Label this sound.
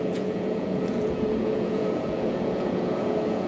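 jet engine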